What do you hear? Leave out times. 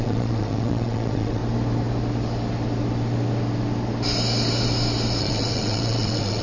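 MTR East Rail Line MLR (Metro-Cammell) electric train at a platform.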